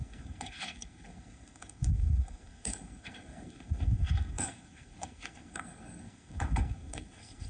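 Scattered small, sharp metal clicks and taps from a stainless steel watch bracelet, its pin and a small fitting tool being worked at as the bracelet is fitted to the watch lugs, with a few dull handling thumps.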